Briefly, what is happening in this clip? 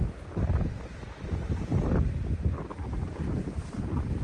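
Blizzard wind gusting and buffeting the microphone in uneven, rumbling gusts.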